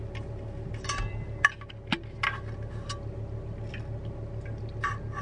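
Swallowing pills with water: clicks and knocks of a plastic pill bottle and a water bottle being handled, and soft liquid sounds of drinking. The sharpest click comes about one and a half seconds in. A steady low hum of the car runs underneath.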